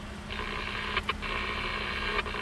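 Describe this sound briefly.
Inside a moving taxi: the two-way dispatch radio hisses with static and no voice.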